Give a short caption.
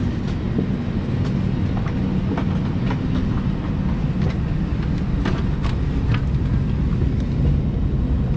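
Steady low rumble and hiss of a parked Airbus A319 at the gate, heard from the boarding bridge and cabin, with scattered light clicks and knocks.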